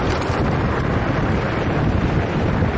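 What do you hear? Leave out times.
Steady wind rush buffeting the microphone of a camera on a moving bicycle.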